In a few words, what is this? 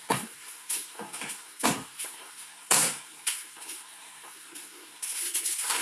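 aluminum framing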